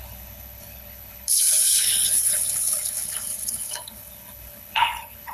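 Water poured from a glass onto washed rice in a rice cooker's inner pot. It starts suddenly about one and a half seconds in with a splash and fades away. A short click follows near the end.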